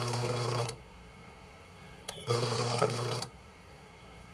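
Small electric drive motors of the fly-powered Ecobot robot whirring in short spurts: a run that stops about a second in, then a click and another run of about a second starting midway. The robot is moving a short way at a time on energy stored from digesting flies.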